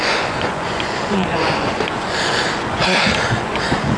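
Heavy breathing of someone out of breath from climbing a steep hill: repeated breaths, with one loud, sharp intake or sniff about three seconds in.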